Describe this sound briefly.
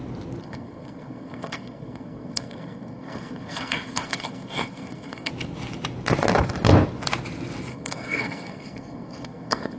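Aluminium foil pan crinkling and a metal serving utensil scraping and knocking against it in scattered short bursts.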